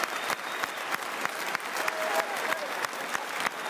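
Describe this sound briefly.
Large football stadium crowd applauding: dense, steady clapping from packed stands.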